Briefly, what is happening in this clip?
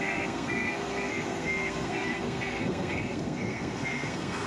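A JCB single-drum road roller's diesel engine running, with its back-up alarm beeping rapidly.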